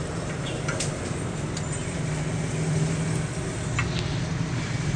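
Steady low mechanical hum, with a couple of light clicks about a second in and again near four seconds.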